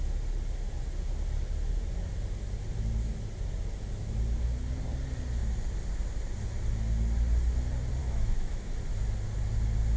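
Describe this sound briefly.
Double-decker bus heard from inside while riding: a steady low rumble of the diesel engine and road.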